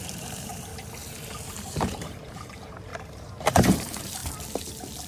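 Water from a garden hose running into a plastic engine coolant reservoir, which is being flushed clean of old coolant gunk. About three and a half seconds in, the reservoir is tipped with a couple of loud knocks, and water pours and splashes out onto the pavement.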